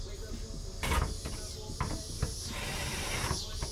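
Scattered metal clinks and knocks from exhaust pipe sections and fasteners being handled and shifted into place. About two and a half seconds in there is a brief scraping hiss, like metal sliding on metal.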